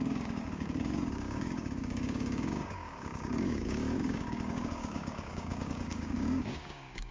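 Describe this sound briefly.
Dirt bike engine, heard close from the rider's helmet, revving up and down as the throttle is worked over rough ground. The revs fall away briefly several times.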